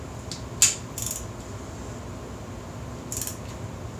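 Click-type torque wrench on a cylinder head bolt: one sharp click about a second in, the wrench signalling that the bolt has reached its set torque of 42 foot-pounds. Two short runs of rapid ratchet clicking follow as the wrench is swung back.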